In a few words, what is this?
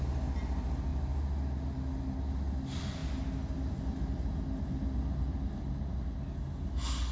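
locomotive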